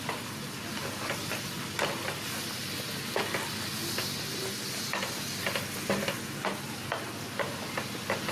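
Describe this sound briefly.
Pork and diced vegetables sizzling in a nonstick frying pan while a wooden spatula stirs them.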